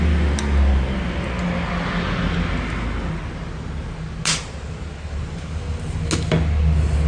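Sharp crack of a homemade capacitor-bank spot welder discharging through copper electrodes into a thin metal strip, about halfway through, followed near the end by two smaller snaps close together.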